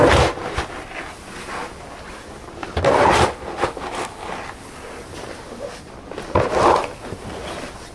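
Dry hay being forked with a wooden-handled pitchfork: three rustling strokes about three seconds apart, each starting sharply as the fork bites into the hay.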